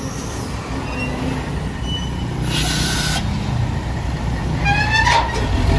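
Heavy truck's diesel engine running, growing louder toward the end. A short hiss comes about two and a half seconds in, and a brief rising squeal about four and a half seconds in.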